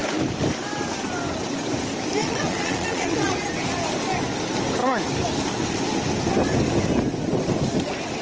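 Steady rushing and churning of aerated pool water, stirred up by the jets of a hotel lazy river.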